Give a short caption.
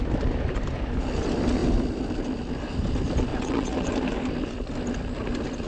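Commencal Meta TR full-suspension 29er mountain bike rolling fast down a rocky dirt singletrack: a steady rumble of tyres over dirt and rocks, with small scattered rattles and clicks from the bike.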